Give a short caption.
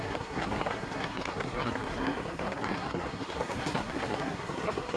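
An Indian express train running at speed, heard from an open door or window: the steady rumble and rush of the wheels on the track, with wind on the microphone.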